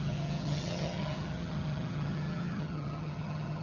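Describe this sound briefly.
Motorcycle engine running under load and accelerating as the bike gathers speed, heard from on board the bike.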